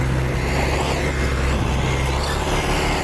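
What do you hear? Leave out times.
Diesel engine of a heavy construction machine running without a break, its pitch falling and rising several times as it is throttled.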